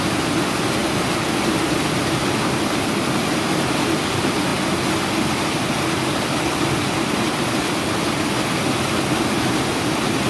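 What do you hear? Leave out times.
A steady, unbroken rushing noise with no breaks or changes in level.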